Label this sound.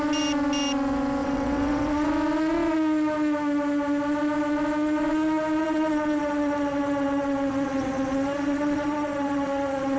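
quadcopter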